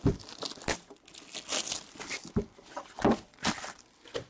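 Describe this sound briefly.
Plastic shrink-wrap being slit and torn off a hockey card box.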